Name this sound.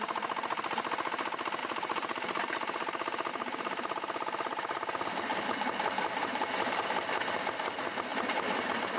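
speeder engine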